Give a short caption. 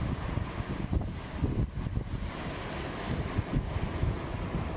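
Wind buffeting the microphone in irregular gusts, over the steady rush of surf breaking on a sandy beach.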